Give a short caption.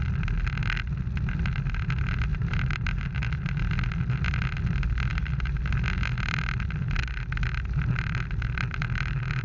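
Steady low rumble of road racing bicycles rolling at speed on asphalt in a pack, road and wind noise picked up by a camera mounted on a bike, unbroken throughout.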